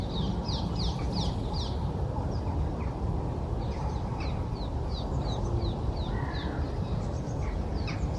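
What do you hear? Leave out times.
Many short, high bird calls in quick runs, heard again and again over a steady low background rumble.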